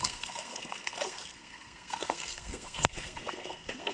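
Shallow stream water splashing and gurgling as a hooked trout is brought in toward the bank, with a sharp knock about three seconds in.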